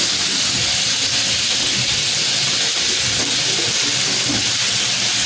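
Potato chunks sizzling in hot oil in a grill pan, a steady hiss.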